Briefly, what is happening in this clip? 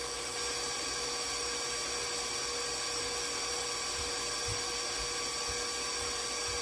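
Electric stand mixer running steadily at speed, its motor giving a constant multi-toned whine as it whips homemade marshmallow icing in the metal bowl.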